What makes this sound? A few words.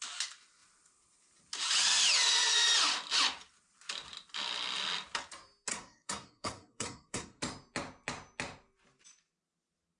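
power tools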